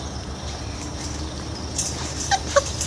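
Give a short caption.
Six-week-old Irish Terrier puppies whimpering, with short high squeaks and yips scattered through.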